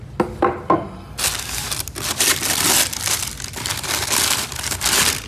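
A few light knocks as the lid comes off a cardboard gift box, then tissue paper and packaging crinkling and rustling for several seconds as the items inside are pulled out.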